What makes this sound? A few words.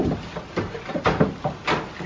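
knocking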